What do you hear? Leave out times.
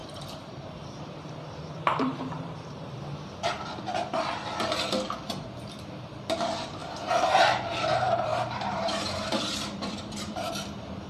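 Steel ladle stirring and scraping in a stainless steel pot as water is poured into the dal and beetroot sambar, with a few sharp knocks of metal on metal and clusters of clinking. A low steady hum runs underneath.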